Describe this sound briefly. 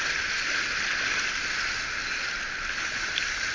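Whitewater river rapids rushing around a kayak.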